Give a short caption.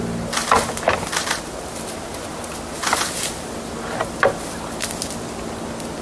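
Bull moose sparring.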